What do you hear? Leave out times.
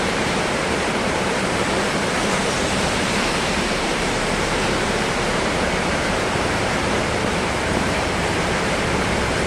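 Heavy rain pouring down in a steady, continuous hiss.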